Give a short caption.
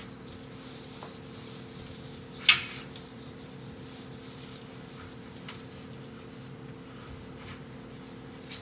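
A cloth rubbing and wiping over wooden kitchen cabinet doors in repeated strokes.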